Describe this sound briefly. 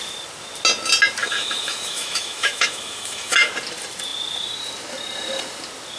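Charcoal tongs clinking against a cast-iron Dutch oven lid and the briquettes on it as the coals are arranged.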